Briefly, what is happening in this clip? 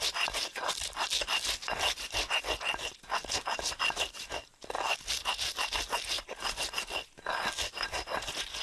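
Wooden pestle grinding fresh chilies and salt against a flat stone mortar.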